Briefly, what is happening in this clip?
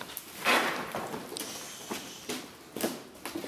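Irregular knocks, scrapes and rustling of people moving through a rubble-strewn room.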